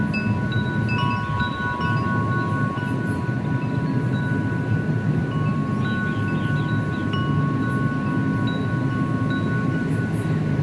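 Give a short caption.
Wind chimes ringing: a few long, overlapping tones that shift in pitch now and then.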